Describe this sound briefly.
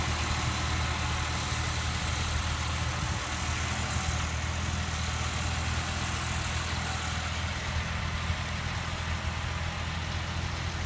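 New Holland TT55 tractor's diesel engine running steadily at working revs while it pulls a fertilizer spreader, growing gradually fainter as it drives away.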